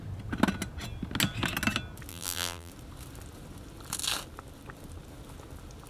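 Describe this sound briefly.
Camping gear being handled on a snowy floor: rustling and crunching of bags, fabric and packed snow.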